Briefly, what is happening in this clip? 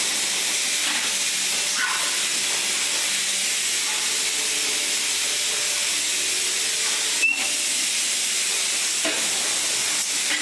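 Thermoforming machine running with a steady loud hiss.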